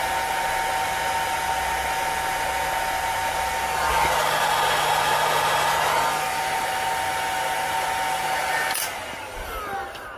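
Handheld hot-air blower running steadily, blowing hot air onto a Caterpillar coolant temperature sensor to heat it, a steady hiss with a hum in it that grows louder for a couple of seconds midway. About eight and a half seconds in it is switched off with a click and its fan winds down with a falling whine.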